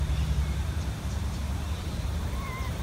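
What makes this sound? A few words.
birds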